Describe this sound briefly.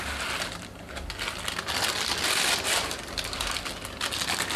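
Plastic seasoning sachets and packaging crinkling and tearing as they are handled and emptied.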